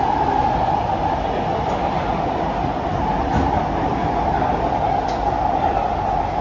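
Cabin noise of a Kawasaki–CRRC Sifang C151B metro train running through an underground tunnel: a steady rumble and roar of wheels on rail, strongest in a mid-pitched band, with a few faint ticks.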